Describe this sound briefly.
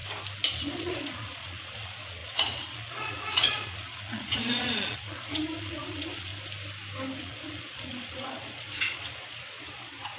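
Pakoras sizzling in hot oil in an iron kadhai, with sharp metallic clinks of a steel slotted skimmer against the pan.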